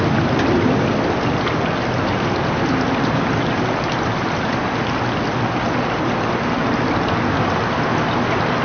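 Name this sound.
rain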